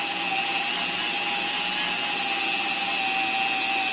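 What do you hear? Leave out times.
Handheld electric drill driving a core drill through a valve guide bore in a 454 big-block Chevy cast-iron cylinder head, the motor running at a steady pitch under cutting load.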